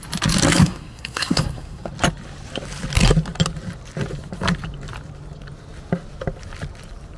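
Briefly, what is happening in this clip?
Packaging being handled: rustling plastic wrap and cardboard.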